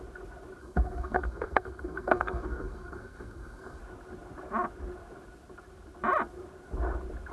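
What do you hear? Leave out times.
A-Class catamaran sailing in light wind: water lapping at the hulls under a low rumble and a faint steady hum, with irregular knocks and creaks from the boat.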